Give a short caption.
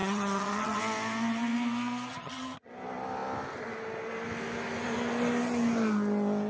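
Rally car engines revving hard through several passes, cut together abruptly. The pitch climbs under acceleration, steps down at gear changes and drops off on braking.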